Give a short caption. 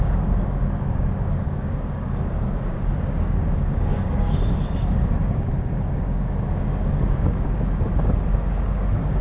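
Steady low rumble of a moving vehicle, heard from on board as it drives along a street.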